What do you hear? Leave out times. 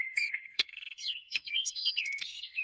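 Eurasian blackcap singing: a fast, continuous warble of high twittering notes, broken by brief pauses.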